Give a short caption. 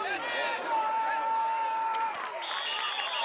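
Crowd at a football game: many voices shouting and cheering at once, overlapping without any single clear speaker.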